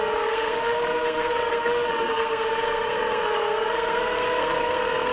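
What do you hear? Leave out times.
Electric motors and propellers of an FPV drone, heard close up from its onboard camera.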